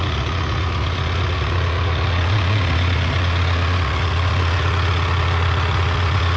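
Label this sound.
backhoe engine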